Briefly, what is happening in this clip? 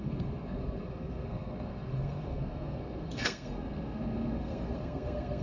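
Inside the cabin of an N700S Shinkansen pulling away from a platform: a steady low rumble that builds slowly, with a faint rising motor whine.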